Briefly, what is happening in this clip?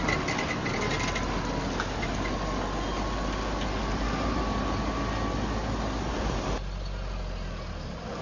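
Heavy diesel dump truck engine running with a deep steady rumble and a thin whine.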